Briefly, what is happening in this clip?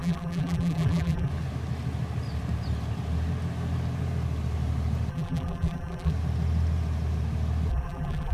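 Diesel engine of a heavy truck loaded with sugarcane, running at low revs as it creeps forward. It makes a steady low rumble over the rush of a shallow, rocky river.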